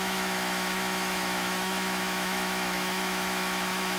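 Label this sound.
chainsaw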